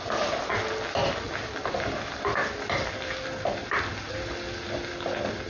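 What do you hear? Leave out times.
Chopped onion frying in oil in an earthenware pot, a faint sizzle, while a wooden spoon stirs it, knocking and scraping against the clay now and then.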